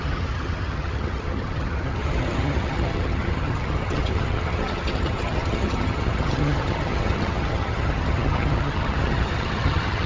cologne, stadtgarten, soundmap, venloerstrasse
stereofeldaufnahmen im september 07 mittags
project: klang raum garten/ sound in public spaces - in & outdoor nearfield recordings
stadtgarten park, venloerstrasse